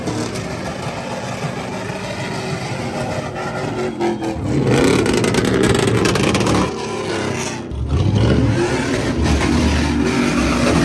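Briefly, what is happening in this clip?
Pickup truck engine running and revving while driving.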